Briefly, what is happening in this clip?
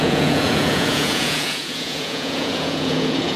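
Diesel locomotive of a rail-wash train approaching, its rumble building.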